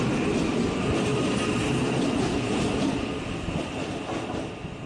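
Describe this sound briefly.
Auckland AM class electric multiple-unit train pulling away along the platform and running off into the distance, with a steady high whine over the running noise, fading away as it goes.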